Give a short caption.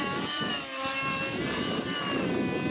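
Align T-Rex 600N nitro RC helicopter's 50-size glow engine and rotors flying hard 3D aerobatics: a high engine whine that swoops up and down in pitch over and over with the manoeuvres and passes.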